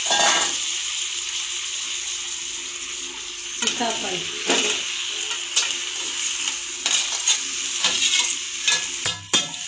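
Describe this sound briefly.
Potato cubes and pumpkin pieces sizzling in hot oil in a metal kadhai, while a metal spatula scrapes and knocks against the pan as they are stirred.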